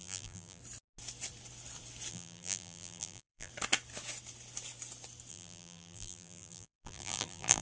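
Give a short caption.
Clear plastic slime tubs and lids handled with gloved hands.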